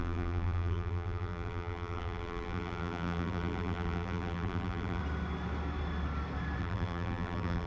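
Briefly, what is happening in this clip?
John Deere 310E backhoe's diesel engine working at high revs.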